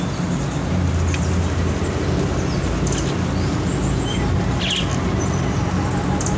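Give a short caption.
Outdoor ambience: birds give a few short, high chirps, spread out, over a steady background hiss and a low steady hum.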